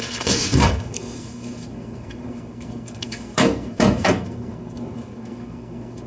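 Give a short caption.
Scattered knocks and clatters.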